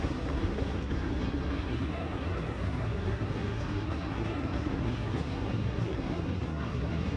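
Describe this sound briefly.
Freight cars of a long manifest train rolling past: a steady, loud noise of steel wheels running on the rails.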